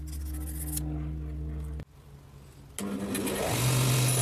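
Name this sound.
belt sander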